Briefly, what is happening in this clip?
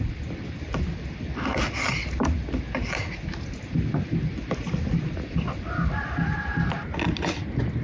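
Raw whole chicken being handled and cut with a knife on a wooden cutting board: scattered knocks and taps of the knife and board, with soft rustling as the bird is moved.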